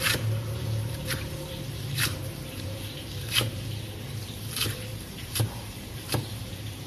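Kitchen work sounds: sharp taps or knocks about once a second, with a quick cluster of them near the end, over a steady low hum.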